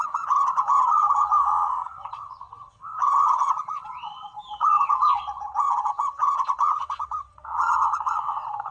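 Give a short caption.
Several zebra doves cooing together in rapid, rolling staccato phrases, one after another with hardly a pause.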